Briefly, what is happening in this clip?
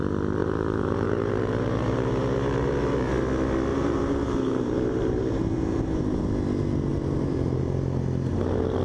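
Supermoto motorcycle engine heard from on board, revving up hard under acceleration and falling off as the throttle is closed for each corner, over and over as the bike laps the track.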